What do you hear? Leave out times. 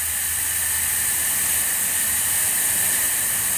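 Compressed air hissing out of the smoke box of a 5-inch gauge model steam locomotive with the regulator open, escaping at the steam-pipe fittings, the sign of leaking joints in the steam circuit.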